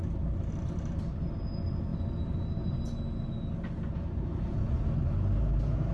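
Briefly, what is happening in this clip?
Volvo B9TL double-decker bus heard from the lower deck.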